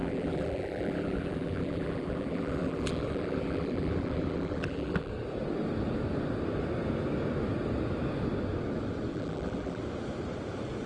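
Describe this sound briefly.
Steady loud rushing noise.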